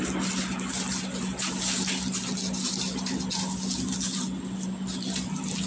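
Crinkling and rustling of loose disposable plastic gloves, with small crackles as gloved fingers pull grapes from their stems. A steady low hum runs underneath.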